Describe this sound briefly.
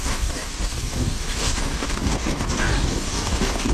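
Mountain bike riding over a dirt trail: tyres rolling and knocking over roots and rocks, the bike rattling, with wind rumbling on the camera microphone throughout.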